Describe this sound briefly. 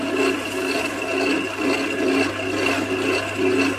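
Wood lathe running with a handful of wood shavings pressed by hand against the spinning elm vase.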